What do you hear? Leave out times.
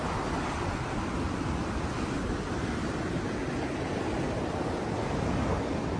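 Sea waves breaking on a beach.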